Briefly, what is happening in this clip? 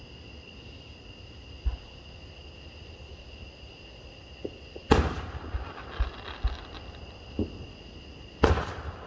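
Aerial firework shells bursting at a distance: about ten sharp booms at uneven gaps.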